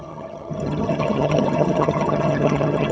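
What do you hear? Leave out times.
Scuba diver breathing through a regulator underwater.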